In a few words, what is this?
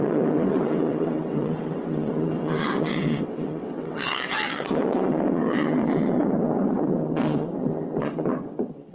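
scream and crash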